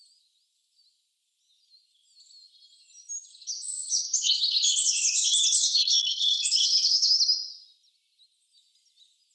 Soundscapes > Nature
A recording of various birds from Macclesfield Forest. Edited using RX11.
birds, field-recording, forest, nature